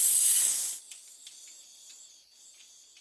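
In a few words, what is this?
air compressor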